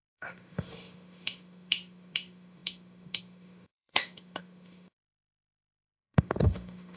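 A run of sharp clicks or taps, about two a second, over a steady low electrical hum, heard through a video-call microphone that cuts in and out. A louder thump comes near the end.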